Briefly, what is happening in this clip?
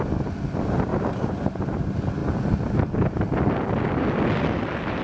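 Cat D5M XL crawler dozer pushing dirt under load: its diesel engine running steadily while the steel tracks clatter and rocks and soil grind ahead of the blade, with wind on the microphone.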